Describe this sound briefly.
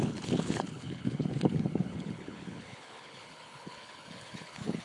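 Axial SCX10 RC crawler towing a loaded trailer over loose gravel.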